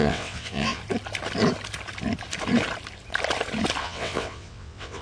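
Kunekune pigs grunting in short, irregular bouts as they wallow, with wet mud sloshing and squelching under them; the sounds die down near the end.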